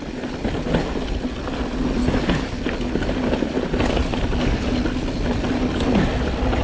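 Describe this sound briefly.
Giant Trance full-suspension mountain bike descending a dirt trail: tyres rolling over dirt, rocks and leaf litter, with frequent rattles and knocks from the bike over bumps under a steady hum.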